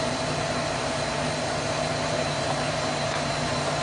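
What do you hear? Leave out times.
Steady room hum and hiss with a few fixed tones, like a fan or air conditioner.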